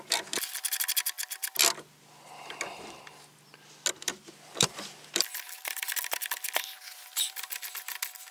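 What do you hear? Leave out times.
Scattered clinks and taps of small metal parts and hand tools.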